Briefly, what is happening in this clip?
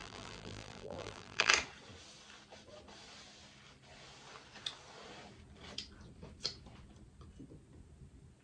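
Eating boiled crawfish: shells cracking and snapping as they are peeled, and chewing.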